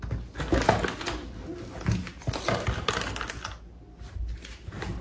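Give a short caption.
Small zip-lock plastic packets of soft modelling clay crinkling and rustling as they are picked up and packed side by side into a cardboard box, in irregular bursts.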